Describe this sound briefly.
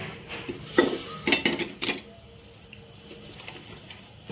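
Metal clinks and knocks of kitchen utensils against an aluminium pressure cooker.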